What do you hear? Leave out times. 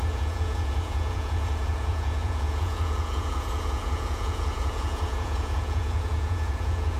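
Diesel engine of an SRT CSY-class diesel-electric locomotive idling steadily with a deep, even throb.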